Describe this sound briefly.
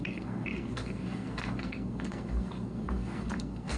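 Plastic Lego pieces clicking and rattling as a small toy car is handled and its wheels pressed on, quiet and scattered over a low steady hum.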